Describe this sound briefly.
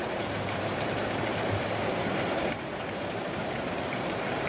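Steady rushing of river water flowing over rocks.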